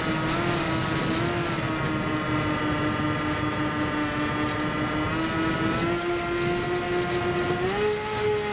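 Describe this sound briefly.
Electric motor and propeller of a Firebird Stratos RC plane whining steadily, heard from a camera on board the plane, over a rush of air.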